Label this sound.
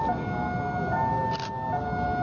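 level crossing alarm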